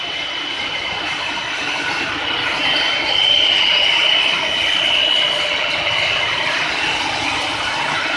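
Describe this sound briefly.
Rubber masterbatch compounding machine running: its large electric drive motor, gearbox and processing line make a steady mechanical running noise.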